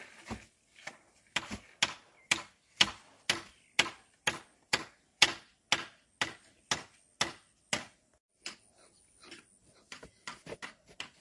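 A hand tool striking repeatedly into gravelly concrete mix in a small pit, packing it down. The strikes are sharp and come about two a second, then turn lighter and quicker for the last few seconds.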